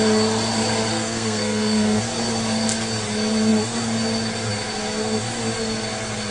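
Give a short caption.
Bissell Purple Helix upright vacuum running over a rug, a steady motor hum with a thin high whine on top.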